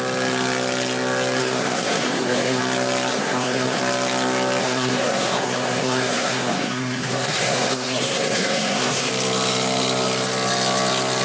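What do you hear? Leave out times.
Log lathe running with its smoothing/notching cutterhead shaving the turning log: a steady machine drone of several held tones under a dense hiss of wood being cut into chips.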